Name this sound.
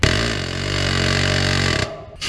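gatling gun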